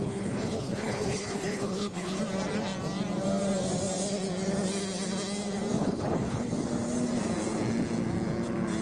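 Several off-road motorcycles racing on sand, their engines running together in an overlapping drone whose pitch wavers slightly as they rev and ease off.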